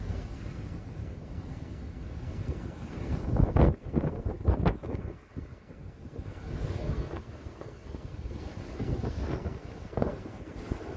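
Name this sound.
wind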